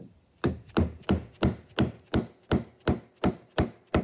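A mallet beating on a wooden block laid over a glued bow tie inlay, driving the inlay down into its recess. After a couple of light taps, a steady series of about a dozen even blows, nearly three a second, starts about half a second in.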